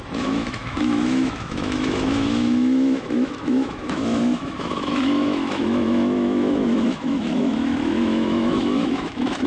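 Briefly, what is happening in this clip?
Dirt bike engine running under varying throttle on a rough trail, its note rising and falling with frequent brief dips in loudness.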